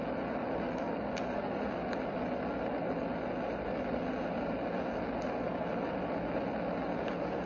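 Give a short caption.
Steady road and wind noise inside a police car driving at high speed on a highway.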